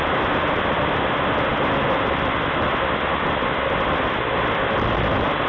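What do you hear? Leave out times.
Snowmobile riding at speed, heard from on board: a loud, steady rush of engine and track that barely changes.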